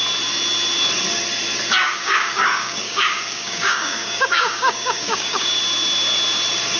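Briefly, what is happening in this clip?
Small corded stick vacuum cleaner running with a steady motor whine while a chihuahua barks at it in short bursts, again and again.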